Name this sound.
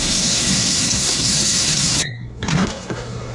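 frying pan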